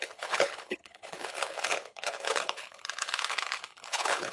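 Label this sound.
balloon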